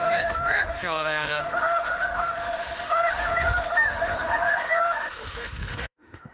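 A dense chorus of snow goose calls, many birds honking over one another. About five and a half seconds in it cuts off abruptly to fainter calling, and just before the end loud, evenly repeated honks begin.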